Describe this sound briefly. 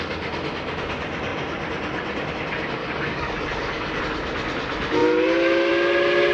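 Narrow-gauge K-28 steam train approaching, its running sound growing steadily louder.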